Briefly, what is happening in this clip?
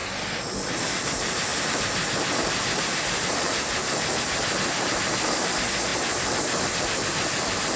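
Blowtorch flame burning with a steady, even hiss as it heats an old thermowax choke actuator until the wax swells and pushes its plunger out.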